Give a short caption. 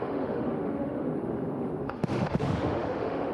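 Aerial firework shells bursting one after another.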